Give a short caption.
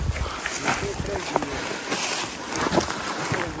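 Walking through dense brush: boots tramping through dry low shrubs while spruce branches scrape and swish against clothing and the camera, with irregular twig crackles throughout.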